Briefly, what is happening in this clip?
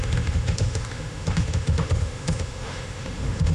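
Typing on a computer keyboard: irregular keystrokes with short pauses between bursts.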